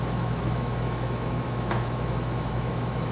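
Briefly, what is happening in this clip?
Steady machine hum and whir, like a fan or air-conditioning unit running.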